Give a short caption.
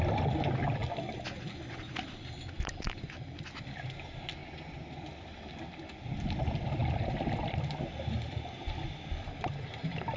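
Underwater.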